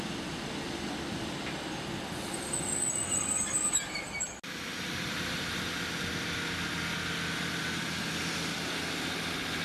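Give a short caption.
Class 156 Sprinter diesel multiple unit on the move.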